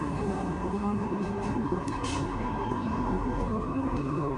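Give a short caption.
Inside a city transit bus on the move: the engine and drivetrain run steadily with a constant whine, and a few sharp rattles or knocks come from the body.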